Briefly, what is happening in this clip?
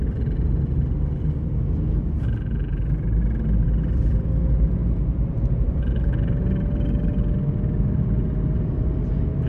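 Steady engine and road rumble inside a moving car's cabin at cruising speed.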